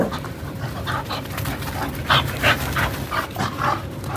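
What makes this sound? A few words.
dog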